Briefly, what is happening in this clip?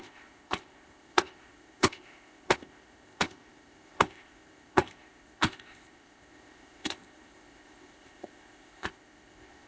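Kindling being split on a wooden stump with a hatchet knocked through the wood by a wooden baton.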